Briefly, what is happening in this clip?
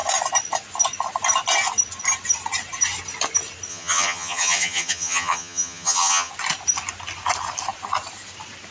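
Dry twigs rustling and snapping as they are handled and broken by hand to lay kindling for a campfire.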